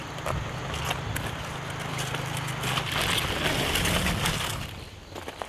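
Napa cabbage crunching and rustling as its outer leaves are trimmed with a knife and the head is handled into a woven basket, with many crisp little snaps and clicks. A low steady hum runs under the first half.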